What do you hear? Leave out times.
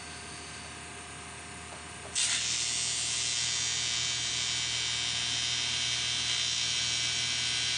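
TIG welder: a steady machine hum.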